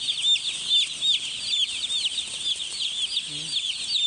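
A large flock of chicks peeping nonstop: a dense chorus of short, high chirps overlapping several times a second.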